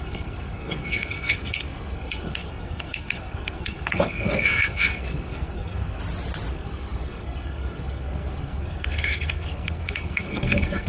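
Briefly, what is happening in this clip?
Sharp plastic clicks of remote-control buttons being pressed on a cigarette-lighter universal remote and a garage-door remote, about a dozen scattered irregularly.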